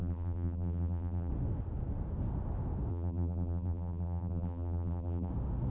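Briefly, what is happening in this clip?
Steady road and wind rumble of a car driving on a paved road, with no changes through the stretch.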